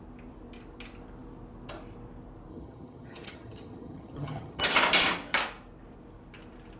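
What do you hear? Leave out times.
Scattered clinks and clicks of metal hand tools and hardware against the motorcycle's parts, irregular taps through the whole stretch.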